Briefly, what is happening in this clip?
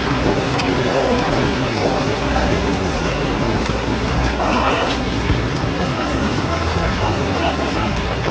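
Players shouting and calling to each other during a football match, with a few sharp knocks of the ball being kicked over a steady low background hum.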